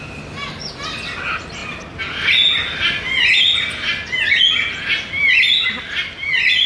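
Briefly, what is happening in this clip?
Blue-and-gold macaw calling.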